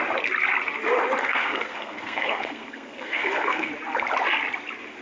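Feet wading through shallow floodwater, splashing and sloshing in uneven steps about once a second.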